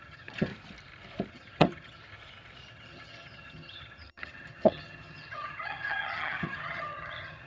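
A cleaver cutting pork belly on a round wooden chopping board, with a few sharp knocks of the blade on the wood; the loudest come about one and a half and four and a half seconds in. A rooster crows once in the background, from about five to seven seconds in.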